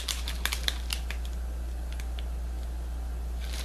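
A plastic zip-top bag of loose pipe tobacco crinkling as it is handled: a flurry of crackles in the first second, then only a few faint ones over a steady low hum.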